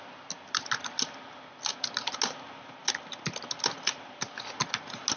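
Typing on a computer keyboard: irregular runs of keystroke clicks with short pauses between them.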